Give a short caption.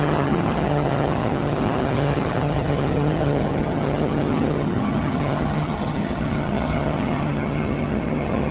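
Airbus A320-214's twin CFM56 turbofan engines spooling up to takeoff thrust.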